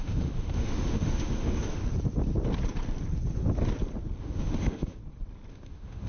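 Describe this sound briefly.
Mountain bike descending a gravel forest trail: tyres rumbling over loose stones with clicks and rattles from the bike, under heavy wind buffeting on the camera microphone.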